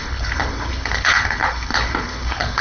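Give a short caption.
A dog chewing on a mobile phone: irregular sharp clicks and crunches of teeth on the phone's casing, a few of them much louder than the rest.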